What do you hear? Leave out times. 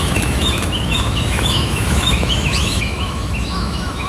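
Small songbirds calling over a faint steady hiss.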